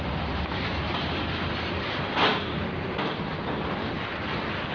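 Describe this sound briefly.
Large coach bus rolling off a ferry's steel ramp and passing close by: a steady engine and tyre rumble, broken by a few clanks from the metal ramp plates.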